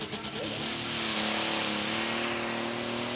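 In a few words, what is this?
tractor engine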